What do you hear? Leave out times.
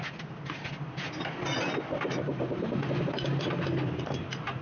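Socket ratchet on a long extension clicking as it works loose the front cross member bolts of a BMW's suspension.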